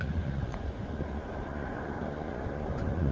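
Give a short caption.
Low, steady rumble of wind on the microphone.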